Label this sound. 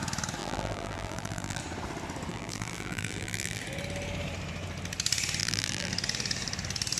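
boat engine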